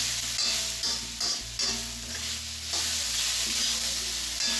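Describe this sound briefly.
Goat meat and onions sizzling as they fry in a large metal wok, stirred with a metal spoon that scrapes and knocks against the pan many times.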